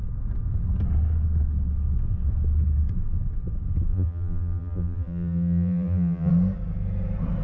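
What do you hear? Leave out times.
4x4 off-road vehicle's engine labouring through deep mud, heard from inside the cab.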